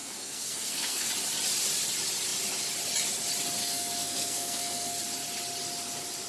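Ribeye steak sizzling in a frying pan of melted butter on a gas hob: a steady frying hiss, with a faint thin steady tone under it in the middle of the stretch.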